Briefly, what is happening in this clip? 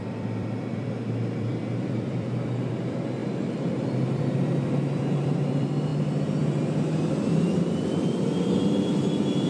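McDonnell Douglas MD-80's two rear-mounted Pratt & Whitney JT8D turbofans spooling up to takeoff thrust, heard inside the passenger cabin.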